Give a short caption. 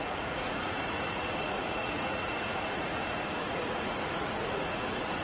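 Tupolev Tu-134B-3's rear-mounted Soloviev D-30 turbofans running on the ground, heard from the cabin as a steady rushing hiss with a thin high whine.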